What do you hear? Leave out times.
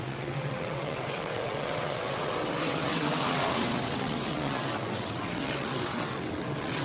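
Winged pavement sprint cars racing on an oval, their V8 engines' pitch falling and rising over and over as they lift into the turns and accelerate out. The sound swells louder several times as cars pass close.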